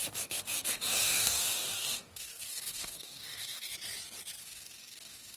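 Light hand-sanding of a painted, clear-coated cabinet door with 320-grit sandpaper to knock down dust nibs: quick short strokes at about five a second, then a longer steady scrub, then fainter rubbing as a hand sweeps over the surface.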